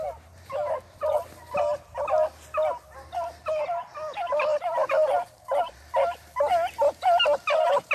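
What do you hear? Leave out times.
Beagles baying as they run a rabbit.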